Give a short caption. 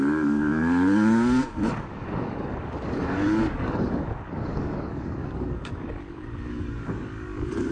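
Dirt bike engine under way, revving up in pitch and easing off again and again as it is ridden.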